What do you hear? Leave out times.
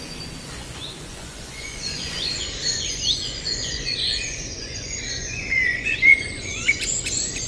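Several small birds chirping and singing over a soft background hiss, with many quick chirps that fall in pitch.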